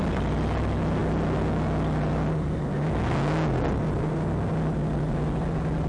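Tough truck's engine running hard at high revs, heard loud from inside the cab. The revs flare up and fall back once, about three seconds in.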